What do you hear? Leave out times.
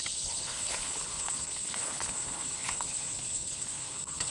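Insects chirring in a steady high-pitched drone.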